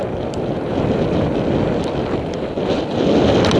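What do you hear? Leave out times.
Wind buffeting the microphone of a camera riding on a mountain bike, with tyres rolling over gravel and grass, growing louder as the bike gathers speed downhill.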